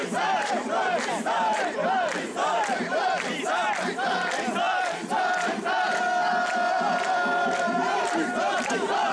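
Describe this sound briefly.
Dozens of mikoshi bearers shouting their carrying call over and over while shouldering the portable shrine, many voices overlapping in a quick repeated rhythm, with a few longer drawn-out calls in between.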